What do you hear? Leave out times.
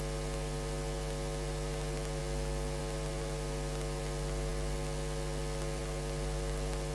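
Steady electrical hum made of several constant tones over a faint hiss, unchanging throughout.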